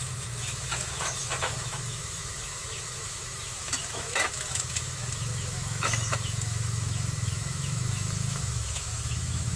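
Ground pork sizzling under a glass lid in a wok over a gas burner, a steady hiss over a low hum. A few sharp pops stand out, the loudest about four seconds in.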